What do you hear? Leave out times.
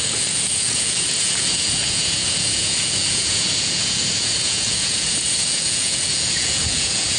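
Rural hillside ambience: a steady high-pitched hiss of insects, with a light low rumble of wind.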